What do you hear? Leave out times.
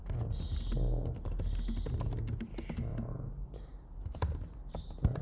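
Typing on a computer keyboard: a quick, uneven run of keystrokes, with short pauses between bursts.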